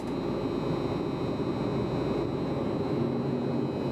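Fire engine's motor running while the truck stands still, a loud steady rumble heard from inside the cab, with a brief click just after the start.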